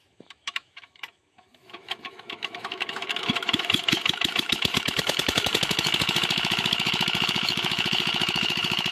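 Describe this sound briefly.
Small single-cylinder diesel engine driving a well water pump: a few knocks.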